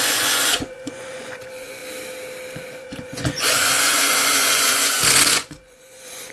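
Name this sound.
electric screwdriver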